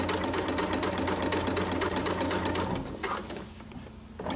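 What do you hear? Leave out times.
Janome electric sewing machine stitching a zipper into a hoodie.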